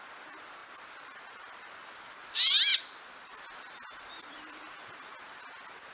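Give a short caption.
Small songbirds calling.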